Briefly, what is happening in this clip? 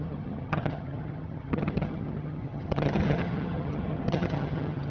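Aerial fireworks going off in a dense, continuous barrage of overlapping bursts.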